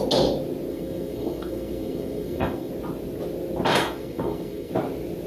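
Kitchen handling sounds: short knocks and clicks of things being moved about at the counter, the two sharpest near the start and about three and a half seconds in, with a few fainter taps between, over a low steady appliance hum.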